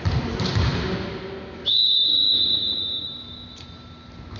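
A volleyball is bounced twice on the gym floor, then a referee's whistle gives one long, steady, high blast about two seconds in, the signal for the server to serve. The whistle fades away in the hall's echo.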